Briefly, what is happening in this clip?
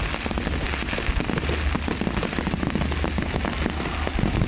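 Aerial fireworks bursting in a rapid, unbroken barrage of bangs over continuous crackling.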